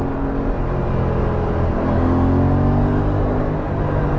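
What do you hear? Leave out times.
Aprilia RS 457's parallel-twin engine running under way, its pitch climbing as it accelerates and falling back again several times, over a steady rush of wind and road noise.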